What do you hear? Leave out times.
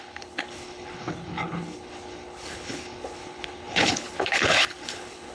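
Cordless DeWalt driver running in short bursts as it spins bolts out of the automatic transmission's pan and valve body, with clicks and clinks of bolts and tools between the bursts. A faint steady hum runs underneath.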